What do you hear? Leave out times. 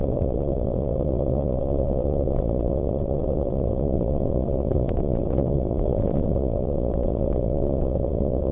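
Steady engine and road noise inside a truck cab driving at highway speed on concrete pavement: a constant low drone with a steady hum on top.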